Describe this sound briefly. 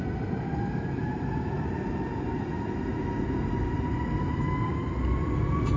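Airliner jet engines spooling up for takeoff, heard from inside the cabin.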